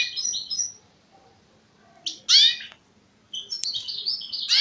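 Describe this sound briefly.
A caged finch singing.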